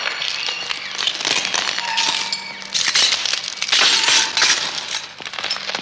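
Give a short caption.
Dense crackling and crinkling noise, full of tiny clicks.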